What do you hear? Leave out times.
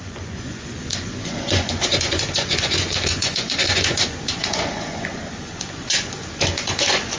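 Hobby knife blade slicing into a beaded foam wing, a crackle of small rapid clicks as it cuts.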